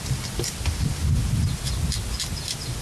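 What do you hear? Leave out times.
Hand-peeling of cucumbers with a small knife: faint, scattered clicks and scrapes of the blade on the skin, with a few soft knocks from handling.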